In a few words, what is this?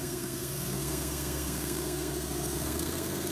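car engine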